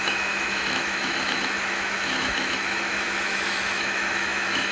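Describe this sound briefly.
Wood lathe running steadily, spinning a magnolia bottle blank with no cutting: an even motor hum with a constant high whine.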